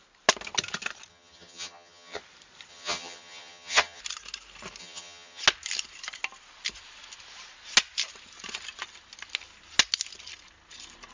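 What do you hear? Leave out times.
Hatchet splitting wood into kindling on a stump chopping block.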